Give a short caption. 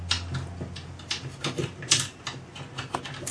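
Light clicks and taps of small hand tools and metal parts as the brass cylinder and fittings are put onto a miniature model steam traction engine.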